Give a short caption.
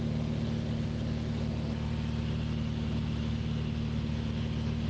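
Cessna light aircraft's piston engine and propeller droning steadily in cruise, heard from inside the cabin.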